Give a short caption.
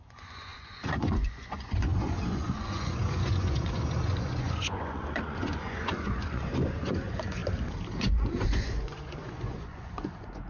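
Handling noises inside a minivan: keys and controls being worked.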